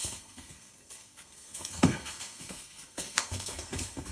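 Two dogs playing rough: paws and bodies thudding and scuffling on carpet and a leather sofa. There is one loud thump about two seconds in, then a quick run of thuds near the end.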